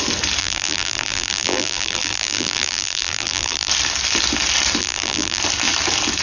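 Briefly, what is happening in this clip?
Minced meat and onions frying in margarine in a nonstick pan, sizzling steadily, with a silicone spatula scraping and stirring against the pan in frequent short strokes.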